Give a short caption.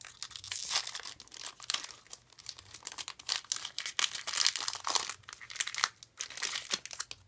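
Crinkling and tearing of a Pokémon card booster pack's foil wrapper as it is ripped open by hand.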